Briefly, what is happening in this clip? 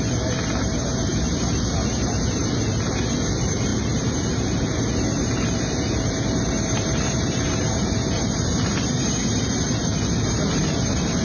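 A parked jet airliner's turbine running: a loud, steady roar with a faint constant high whine.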